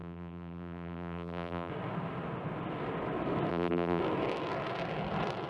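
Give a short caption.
Avro Vulcan delta-wing jet bomber flying past, its four Rolls-Royce Olympus turbojet engines producing a loud, continuous roar.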